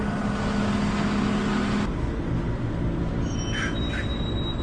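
Diesel tractor engine running steadily while pulling a forage loader wagon across the yard. A steady hum drops away about two seconds in, leaving the engine noise.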